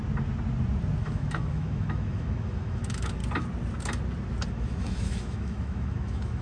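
Short runs of ratchet clicks from a ratchet and 13 mm deep socket turning a car's oil pan drain plug: a run about three seconds in, another just after, and a quick run near the end, over a steady low rumble.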